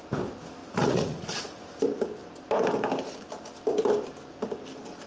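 Handling noise from taking apart a mower seat on a plywood workbench: irregular knocks, scrapes and rustles as the foam cushion and the wooden seat board with its metal brackets are lifted and moved, with one sharp click a little past the middle.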